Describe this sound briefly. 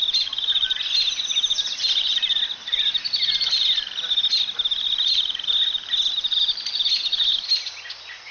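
Tropical rainforest ambience.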